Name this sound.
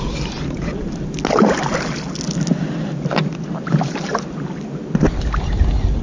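water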